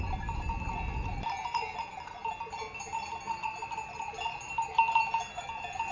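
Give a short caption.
Many small livestock bells clanking continuously, as from a herd of goats or sheep on the move.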